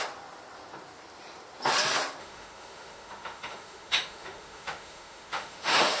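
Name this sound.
cordless drill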